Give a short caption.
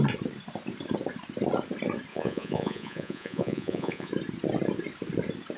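Water splashing and gurgling in a constant, irregular patter.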